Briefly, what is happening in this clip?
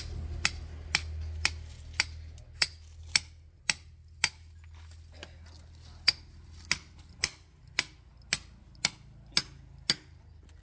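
Hand hammer striking concrete and brick to chip out a fence wall.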